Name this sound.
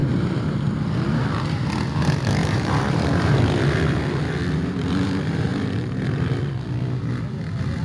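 motocross bikes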